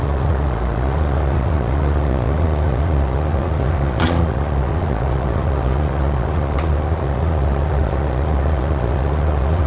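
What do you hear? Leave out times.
Diesel railcar's engine idling with a steady low rumble.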